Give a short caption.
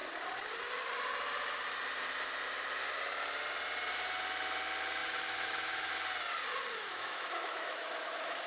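Honda Civic del Sol four-cylinder engine idling with a repeating "sip-sip-sip" squeak, loudest at the timing cover, just after a new timing belt, water pump and tensioner were fitted.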